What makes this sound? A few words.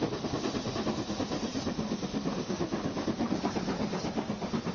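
steam train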